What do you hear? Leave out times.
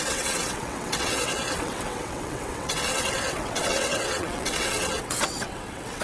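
Laser cutting and engraving machines at work: bursts of hissing that start and stop.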